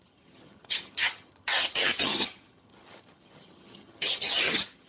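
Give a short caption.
Scissors cutting fabric into long strips: a few scattered snips first.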